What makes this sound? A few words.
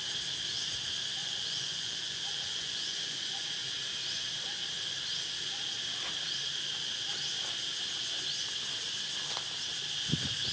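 insects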